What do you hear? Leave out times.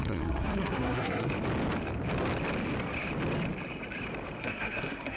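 Loud, steady wind noise buffeting the microphone of a camera rig hanging from a kite line, with a steady high whine running through it.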